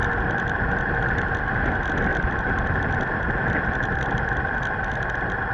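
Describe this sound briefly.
Vehicle engine running steadily at road speed, mixed with road and wind noise and the engines of surrounding motorbikes.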